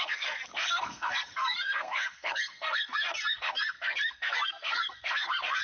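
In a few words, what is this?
dog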